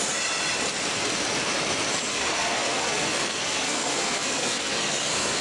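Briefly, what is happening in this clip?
Octans-126T thermal laminating machine running, laminating OPP film onto printed sheets.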